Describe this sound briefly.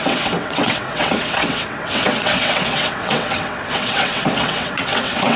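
Wooden chopsticks stirring scallop mantles into potato starch in a plastic bowl: irregular taps and clicks against the bowl with scraping and rubbing.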